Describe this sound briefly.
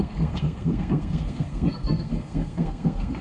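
Small steam tank locomotive working past, a rapid rhythmic clatter with hissing steam.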